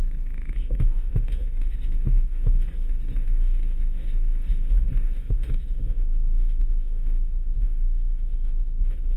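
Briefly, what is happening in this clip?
Volkswagen T3 Syncro's engine running low and steady at slow off-road speed, heard from inside the cab, with small knocks throughout.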